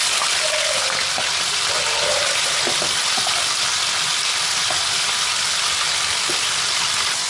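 Paneer cubes sizzling as they fry in hot oil in a pan, a steady hiss. A few light clicks in the first few seconds as they are stirred.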